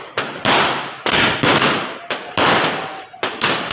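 Fireworks going off in a rapid, irregular run of sharp bangs, about two or three a second, each trailing off in a fading hiss.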